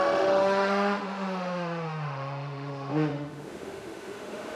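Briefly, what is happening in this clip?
Škoda 120 LS race car's rear-mounted four-cylinder engine at full throttle up a hill climb, its pitch climbing steadily in each gear and dropping at every upshift, several times over.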